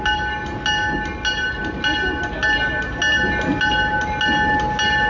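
A bell ringing steadily, about one and a half strikes a second, as a Canadian National MLW FPA4 diesel locomotive approaches with a passenger train, its engine rumbling low underneath.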